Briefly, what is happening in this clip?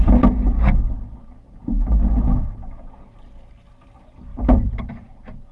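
Knocks, clicks and dull thumps of someone moving about and handling gear in a small metal boat, with low rumbling between them.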